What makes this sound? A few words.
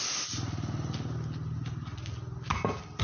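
tyre changer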